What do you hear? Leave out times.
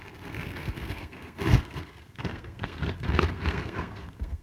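Plastic garment bag being opened by hand, crinkling and rustling in uneven handfuls with a few louder crackles.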